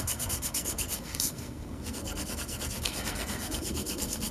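Coloured pencil scratching on paper in fast, even back-and-forth shading strokes, faint, with a short pause about one and a half seconds in.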